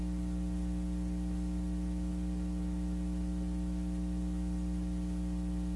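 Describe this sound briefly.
A steady electrical hum, a low buzzing tone with its overtones, over faint hiss. It is the empty soundtrack of a silent film transfer, with no sound from the scene.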